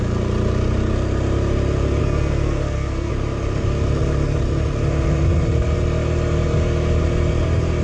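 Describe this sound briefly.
Aprilia RX125 motorcycle engine running while under way, its pitch rising and falling with the throttle.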